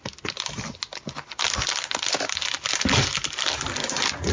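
Glossy vintage magazines being handled and shifted in a cardboard box, with crinkling and rustling of paper. A sharp crackle comes just after the start and scattered crackles follow; from about halfway the crinkling becomes continuous.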